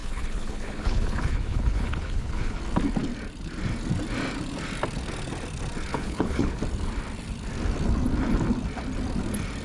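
Mountain bike riding downhill at speed: knobby tyres rumbling over dirt and then over wooden boardwalk planks, with the bike rattling and scattered sharp knocks from the planks. Wind buffets the microphone throughout.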